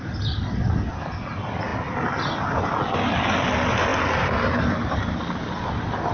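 A vehicle passing by, its noise swelling to a peak about three and a half seconds in and then fading. Two short high chirps come before it.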